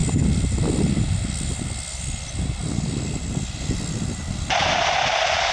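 Cessna Grand Caravan's PT6A turboprop running on the landing roll, heard as a low, uneven rumble. About four and a half seconds in, a burst of radio static from an air-band radio switches on sharply and cuts off a second and a half later.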